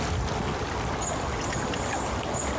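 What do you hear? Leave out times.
Stream flowing steadily, gurgling and lapping.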